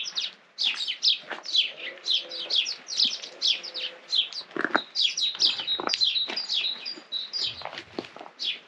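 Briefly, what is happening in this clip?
Small birds chirping busily.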